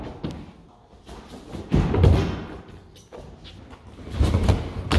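Dull thuds of a barefoot person landing front handsprings: one at the start, another about two seconds in, and a cluster near the end as the body hits a padded crash mat propped against a wall.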